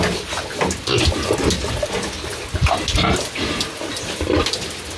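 Young pigs grunting now and then: a few short grunts with gaps between them.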